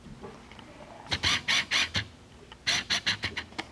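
Paper card and cardboard being handled: two quick runs of short scratchy rustles, about five strokes, a pause, then about seven more.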